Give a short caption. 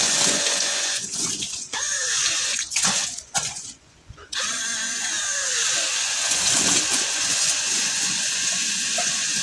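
Homemade mini water pump driven by a 12 V D775 DC motor, running in a tub of water as its lead is held to a battery terminal, with a whirring whine that speeds up and slows down.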